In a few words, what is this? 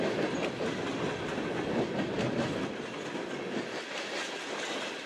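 freight train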